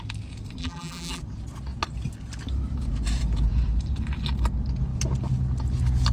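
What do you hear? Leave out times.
Biting into a flour-tortilla burrito and chewing it close to the microphone.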